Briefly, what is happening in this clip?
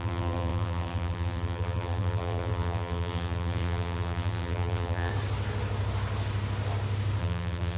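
Approaching EMD GP40 diesel locomotive, with its 16-cylinder engine, hauling a road slug and freight cars. It gives a steady low engine drone that grows slowly louder as the train draws nearer.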